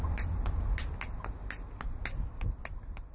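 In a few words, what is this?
clicks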